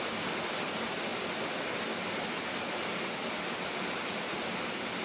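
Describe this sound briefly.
Rain falling steadily on leaves and ground, a dense, even hiss with no let-up.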